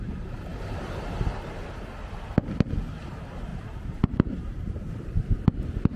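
Fireworks shells bursting: scattered sharp bangs, one about two and a half seconds in and a quick cluster of several over the following few seconds, over a steady low rumble.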